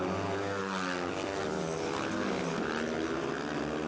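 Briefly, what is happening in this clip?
Speedway motorcycles racing, several 500cc single-cylinder methanol-fuelled engines at high revs.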